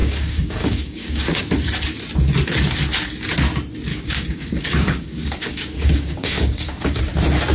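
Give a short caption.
Husky puppies scrambling in a plastic tub: irregular tapping and scratching of paws and claws on the plastic.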